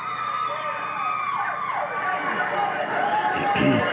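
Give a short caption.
A group of teenagers screaming and squealing together in celebration, many high voices overlapping in long, wavering held cries.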